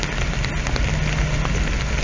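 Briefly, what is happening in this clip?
Light rain pattering steadily on grass and leaves, a fine ticking hiss, with a low rumble underneath and three soft thumps spread through it.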